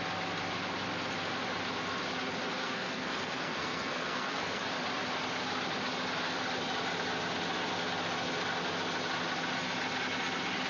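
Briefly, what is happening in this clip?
Small rice milling plant running: the machines give a loud, steady mechanical noise with a constant hum.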